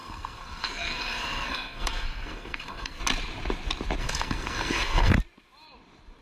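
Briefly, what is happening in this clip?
Hockey skates scraping and carving on rink ice, with scattered sharp clicks of sticks and puck.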